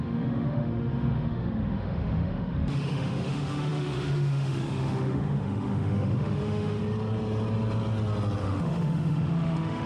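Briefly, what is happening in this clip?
Several old banger racing cars' engines running and revving hard as they race around a shale oval, pitch rising and falling with the throttle.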